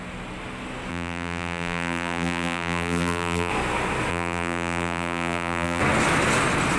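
A motor vehicle passing on the street: engine hum and road noise swell to a peak about three seconds in, ease slightly, and rise again around six seconds before fading.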